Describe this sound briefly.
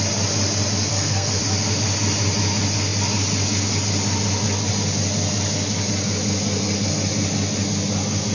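Egg washing machine running: a steady deep electric hum from its drive and pump, with a continuous hiss of water spraying over the rollers.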